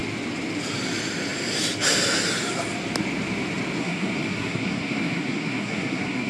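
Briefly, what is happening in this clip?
Automatic tunnel car wash heard from inside the car: a steady rumble and hiss of the wash machinery and water as cloth curtain strips sweep over the car.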